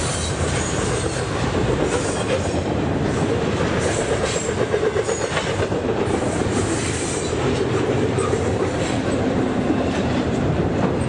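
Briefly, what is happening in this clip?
Double-stack container well cars of an intermodal freight train rolling past, a loud, steady rumble and rattle of steel wheels on the rails.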